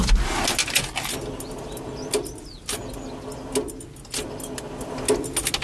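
1968 Ford F-250's starter circuit buzzing and clicking irregularly as the key is held to start, without the engine cranking. It is the sound the owner calls a dead battery noise, though the battery reads good; he suspects the starter solenoid.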